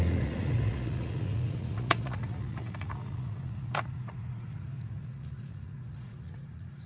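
A car engine rumbling close by, loudest at first and slowly fading as it moves off. Two sharp clinks, about one and a half and three and a half seconds in, from a small porcelain teapot and its lid being handled.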